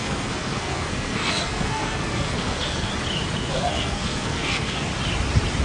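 Steady rushing background noise with faint, short, high bird chirps scattered through it, and a brief low thump near the end.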